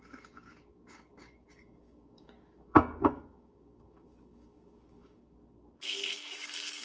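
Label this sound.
milk frother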